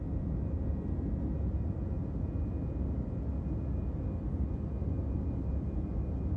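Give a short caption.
Jet airliner cabin noise during the climb after take-off: the engines and rushing air give a steady loud low rumble.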